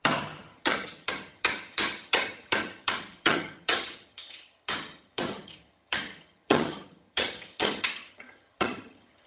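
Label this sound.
axe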